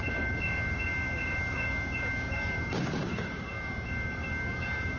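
Amtrak Superliner passenger cars rolling steadily past through a grade crossing, with a low rumble and the crossing bell ringing as steady high tones. A single firework boom goes off about two and a half seconds in.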